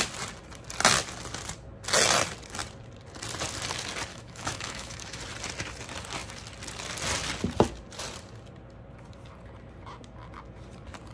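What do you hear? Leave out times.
Clear plastic bag crinkling and rustling close to the microphone as it is handled and pulled open.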